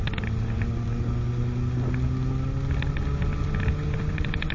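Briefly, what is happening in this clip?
Heard from on board a Greenpower battery-electric race car: the electric drive's whine climbs steadily in pitch as the car gathers speed.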